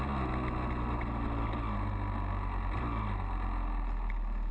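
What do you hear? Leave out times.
2002 Honda CR250R's two-stroke single-cylinder engine running under way, its pitch climbing and falling repeatedly as the throttle is worked and gears change.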